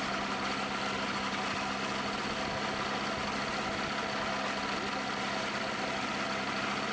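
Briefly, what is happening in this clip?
Engine of a motorized hang glider (ultralight trike) running steadily at low revs while it rolls over grass. It is a constant low hum with overtones, over a rushing noise.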